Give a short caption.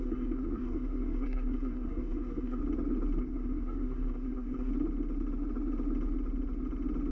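Boat engine running steadily, a constant drone with a low hum under it.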